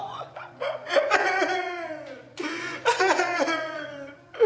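A man laughing in several strained, drawn-out bouts, some cries falling in pitch.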